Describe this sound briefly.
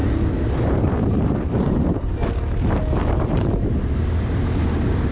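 Motorcycle engine running steadily at cruising speed along a road.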